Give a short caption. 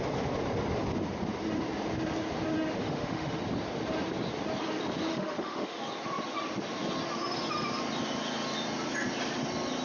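Station rail noise.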